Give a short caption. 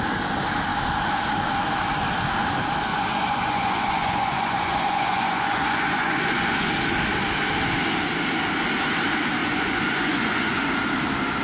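Gas-turbine engine and main rotor of a large scale model MBB Bo 105 helicopter running, a steady high whine over rotor blade noise.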